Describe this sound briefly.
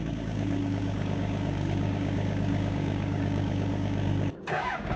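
2005 Dodge 2500's 5.9-litre Cummins straight-six diesel idling steadily just after a cold start in freezing weather.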